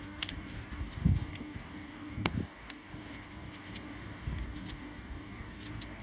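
Scissors snipping a small paper-covered blank, then light clicks and rustles as the cut piece is handled, over a steady low hum.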